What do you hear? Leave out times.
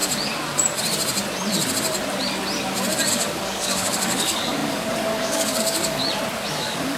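A shallow mountain stream running over rocks, with small birds chirping many short calls throughout. A high buzz pulses on and off above it.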